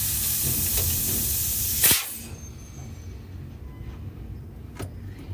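Compressed air hissing out of a truck trailer's air-brake line as the glad-hand coupling is pulled apart, ending in a short sharp blast a little over one and a half seconds in. Then a couple of light knocks as the coiled air lines are handled.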